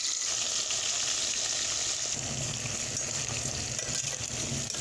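Cubes of raw yam frying in hot oil in a pot: a steady sizzle with fine crackling.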